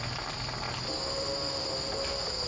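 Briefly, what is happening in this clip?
Steady high-pitched insect chorus of crickets or cicadas.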